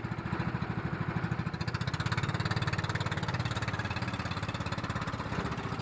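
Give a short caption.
Motorized outrigger boat's small inboard engine running steadily at cruising speed with a fast, even chugging, over a hiss of water and wind.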